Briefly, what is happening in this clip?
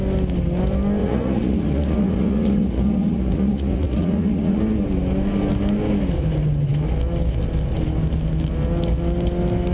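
A Volkswagen Golf GTI rally car's engine heard from inside the cabin, pulling hard. Its pitch climbs and falls continually with the throttle, with a few sharper drops, over steady tyre and road noise.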